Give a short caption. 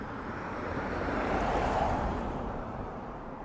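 A car approaching and passing on a wet road.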